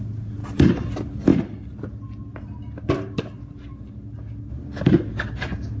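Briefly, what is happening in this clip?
Basketball bouncing on a concrete driveway and banging off the backboard and rim.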